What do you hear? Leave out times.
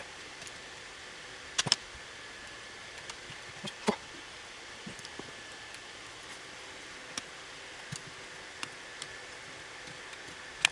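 Scattered small clicks and knocks, about ten of them spread out, from a screwdriver and screws as the Nakamichi 1000ZXL cassette deck's front panel is screwed together, over a steady hiss.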